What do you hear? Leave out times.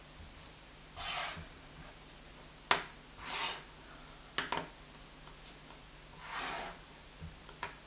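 Fused plastic Perler bead pieces set down and slid across a wooden tabletop: several light clicks as pieces touch down, alternating with short scraping slides as they are pushed into place.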